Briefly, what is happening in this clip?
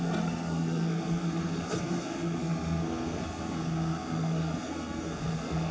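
Electric hydraulic pump of an RC CAT 336 hydraulic excavator model running as a steady hum that wavers and briefly drops as the boom, arm and bucket are worked.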